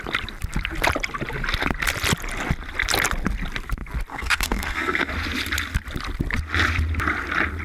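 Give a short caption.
Water rushing and splashing around a stand-up paddleboard, heard from a camera mounted low on the board's nose, under a heavy steady rumble of wind and water on the camera housing.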